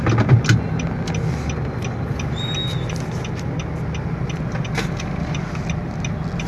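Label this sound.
car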